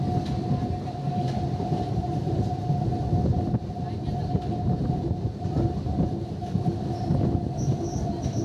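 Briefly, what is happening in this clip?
MEMU electric multiple-unit train running at speed, wheels rumbling and clacking over the rails, with a steady whining tone throughout.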